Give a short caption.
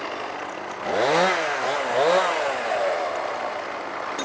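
New Holland T5070 tractor's diesel engine running steadily, with a few sharp clicks.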